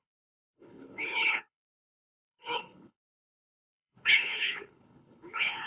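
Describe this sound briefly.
Young tabby kitten meowing: five high-pitched meows with short gaps between them.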